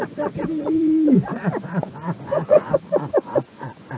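American Staffordshire Terrier puppies whining and yelping at close range, with wet licking noises and a man laughing among them. The calls come in short rising-and-falling bursts, with one longer drawn-out whine about a second in.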